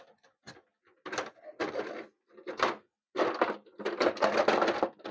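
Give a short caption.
Plastic front casing of a Samsung split-type air conditioner's indoor unit being fitted and pressed onto the unit: scattered clicks and knocks.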